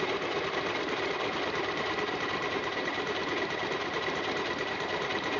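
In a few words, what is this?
mower engine starter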